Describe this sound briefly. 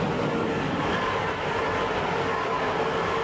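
EMR Intercity diesel passenger train passing at speed.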